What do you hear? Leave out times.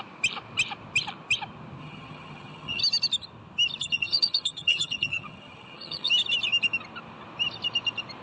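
Bald eagles calling.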